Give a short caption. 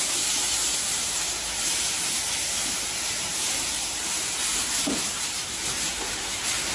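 Water hissing from a spray hose as the milking parlour equipment and stalls are washed down.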